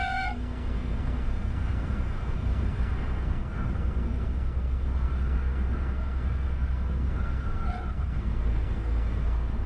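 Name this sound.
vehicle horn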